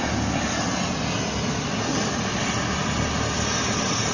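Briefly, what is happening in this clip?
Air-rescue helicopter running steadily on the helipad, its turbines and rotor heard from a distance.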